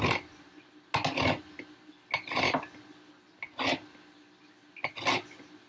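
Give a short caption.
An orange rind rasped across a fine-holed flat metal grater to take off the zest: about a dozen short scraping strokes, some in quick pairs, with brief pauses between them.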